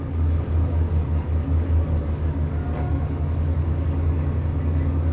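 Steady low mechanical hum of a tower crane's machinery, heard from the operator's cab, with a faint steady high whine above it.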